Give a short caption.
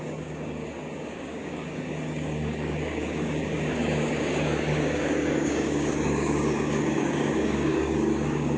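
Kerala Express LHB coaches rolling past on the track with a steady rumble of wheels on rail.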